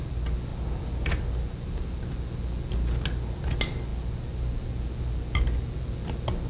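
Scattered sharp metallic clicks and ticks, about eight of them at irregular spacing, from a hand tool working the bolts of a sliding-vane pump's relief valve cap as they are tightened, over a low steady hum.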